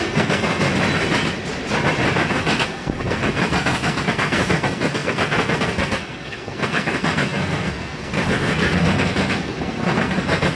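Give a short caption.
Freight cars of a manifest train, mostly tank cars with a covered hopper, rolling past at speed.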